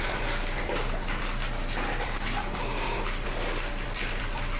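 A puppy eating dry kibble from a bowl: irregular crunching and small clicks of kibble and teeth against the bowl.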